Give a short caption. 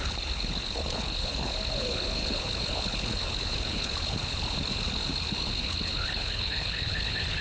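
Night insects calling in the forest.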